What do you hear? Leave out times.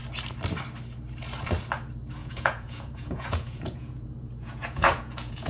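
A Bernese Mountain Dog puppy chewing and playing with a bone on a hardwood floor: irregular clicks, knocks and gnawing as the bone is chewed and knocked about.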